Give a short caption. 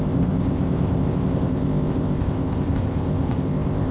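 Steady low rumble of road noise inside a moving passenger van's cabin.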